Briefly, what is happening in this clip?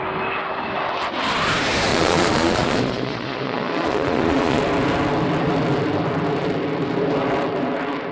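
RAF Eurofighter Typhoon's twin jet engines on a low-level pass: a distant rumble with a steady whine building as it approaches.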